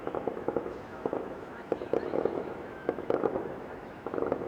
Intense shooting heard from the terrace of the Philosophy cafeteria. Bursts of gunfire from the nearby military station "El Goloso" are heard in the background while students talk outside the cafeteria and an occasional car passes by the inner streets of campus.
Sony recorder ICD-PX333
Madrid, Spain, 11 December 2018